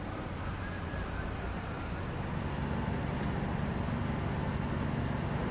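Mobile crane's diesel engine running steadily while it holds and lowers a heavy load, growing a little louder about halfway through, with a few faint light clicks over it.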